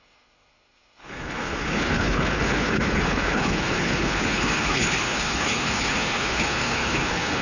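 Steady jet-aircraft noise on an airport apron: a constant rushing roar spread across all pitches, setting in about half a second in, with a single short click about two and a half seconds in.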